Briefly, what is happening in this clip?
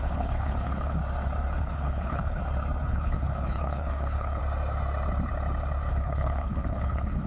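Eicher 380 tractor's diesel engine running steadily under load while pulling a rotavator through the soil.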